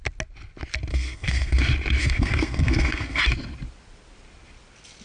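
Handling noise from a hand-held camera being moved and carried: a string of clicks, knocks and rubbing with low rumble, which dies away about three and a half seconds in.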